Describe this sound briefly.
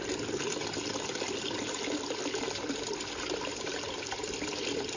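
Water gushing from a wall-mounted tap and splashing into a plastic tub as it fills, a steady rush.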